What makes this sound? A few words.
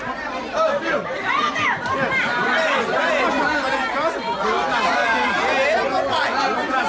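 crowd chatter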